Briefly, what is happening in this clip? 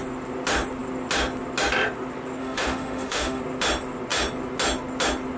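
A hand hammer forging a red-hot bar of 3/8-inch round spring steel on an anvil, drawing it to a rough point.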